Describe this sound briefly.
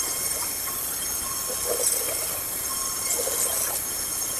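Water from a pressure-washer J-Rod wand on a narrow-stream tip spraying against vinyl siding: a faint, steady hiss with uneven splashing.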